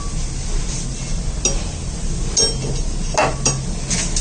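Blocks of dark chocolate compound being set down one by one into a small stainless steel bowl: about five short knocks and clinks of chocolate against metal, the loudest at the start and about three and a half seconds in.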